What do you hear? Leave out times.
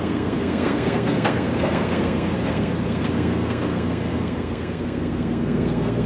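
Steady, loud drone of a C-47 Dakota's twin radial engines, heard from inside the cabin with the jump door open.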